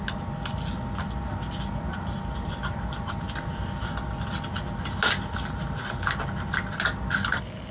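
Small plastic makeup packaging being handled and unwrapped by hand: light crinkles and clicks, with one sharp click about two-thirds of the way through and a few more clicks near the end.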